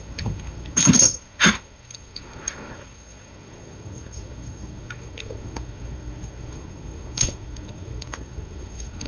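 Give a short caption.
Small metal clicks and taps from a Łucznik E8 lock's plug, housing and a shim being handled during reassembly. Faint, scattered ticks.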